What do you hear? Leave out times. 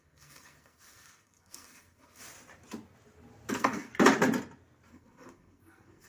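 Short straw hand broom swishing and scraping in irregular strokes over a dirt-strewn concrete floor.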